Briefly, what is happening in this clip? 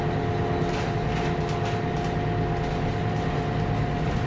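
Mercedes-Benz O530G Citaro articulated bus under way, heard from inside: its diesel engine makes a steady drone, with a constant high whine running over it.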